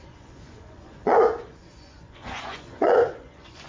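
A dog barking: two loud barks about two seconds apart, with a softer one between them.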